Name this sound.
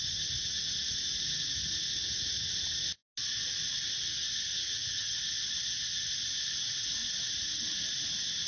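insects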